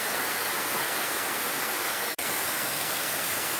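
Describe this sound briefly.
Heavy tropical downpour: a steady, dense hiss of rain falling on foliage, roofs and waterlogged ground.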